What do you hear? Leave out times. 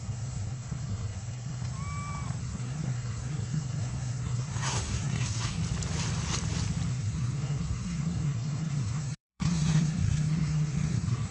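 Steady outdoor background with a low hum, broken by three short high calls that rise and fall, with some rustling.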